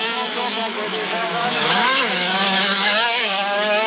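Several 50cc two-stroke motocross bikes revving hard at once, their engine notes overlapping and sweeping up and down as the riders work the throttle over the crest and jumps. One engine climbs sharply in pitch about two seconds in.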